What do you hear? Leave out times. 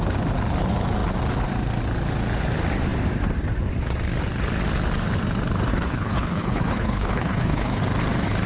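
Rental go-kart running at racing speed, heard from the onboard camera: a steady drone mixed with heavy wind buffeting on the microphone.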